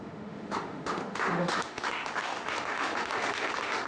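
Audience applauding: a few scattered claps at first, then dense, steady applause from about two seconds in.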